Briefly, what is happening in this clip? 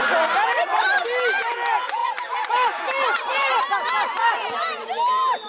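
Many voices of children and spectators shouting and calling over one another during a children's football match.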